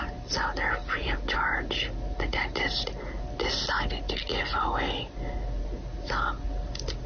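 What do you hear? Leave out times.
A woman whispering softly close to the microphone in short breathy phrases, with a few small clicks between them.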